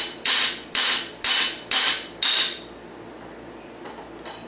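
Steel hammer striking the steel flywheel of a pressed-together motorcycle crankshaft: six ringing blows, about two a second, that stop about halfway through. The blows are knocking the flywheels back into line because the crankshaft is running way out of true.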